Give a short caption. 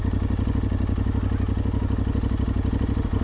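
Aprilia Tuareg 660's 659 cc parallel-twin engine running steadily at low road speed.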